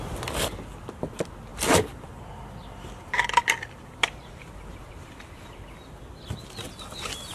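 A knife slitting the packing tape on a cardboard box: a handful of short scraping rips of tape and cardboard in the first half, with gaps between them, then fainter cardboard rustling near the end as the flaps are handled.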